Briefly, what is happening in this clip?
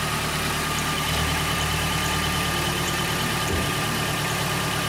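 Mazdaspeed 3's turbocharged 2.3-litre four-cylinder engine idling just after starting.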